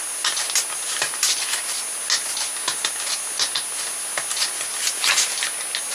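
Irregular light clicks and taps as the plastic parts and metal shaft of a small electric motor kit are handled, with a sharper click about two seconds in and another about three and a half seconds in.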